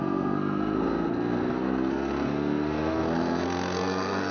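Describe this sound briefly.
Motorcycle engine pulling away and accelerating.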